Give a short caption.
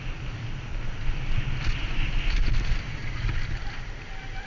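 Wind buffeting a helmet-mounted camera's microphone as a mountain bike runs fast down a dirt singletrack, with tyre hiss on the dirt and occasional clicks and rattles from the bike.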